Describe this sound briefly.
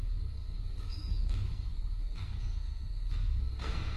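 Basketballs bouncing and trainers squeaking on a sports-hall wooden floor, with scattered thuds echoing in the hall over a steady low rumble.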